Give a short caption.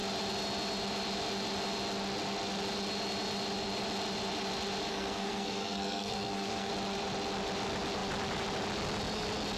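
Drone's electric motors and propellers running, heard from on board.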